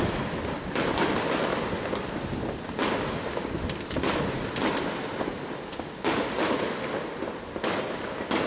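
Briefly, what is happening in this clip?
Aerial firework shells bursting in quick succession.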